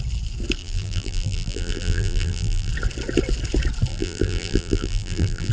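Water sloshing heard through a submerged camera: a muffled low rumble with many small clicks and pops.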